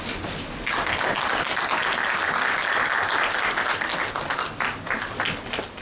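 Audience applause that starts abruptly about half a second in, stays full for a few seconds, then thins to scattered claps and dies away near the end.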